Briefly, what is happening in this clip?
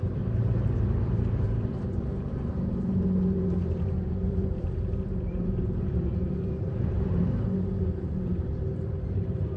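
Apron bus driving, heard from inside the cabin.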